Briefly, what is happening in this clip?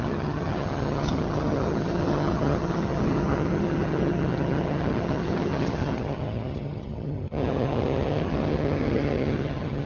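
Ocean surf breaking and washing up a sandy beach, with wind rumbling on the microphone.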